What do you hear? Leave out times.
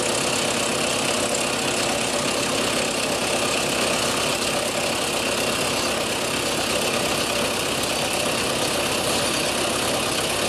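Milling machine spindle running as an end mill cuts the edge of a 1/8-inch-thick metal plate, a steady machine sound.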